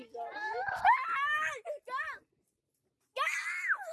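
A young child screaming in high-pitched shrieks whose pitch swoops up and down for about two seconds, then, after a short pause, one more shriek falling in pitch near the end.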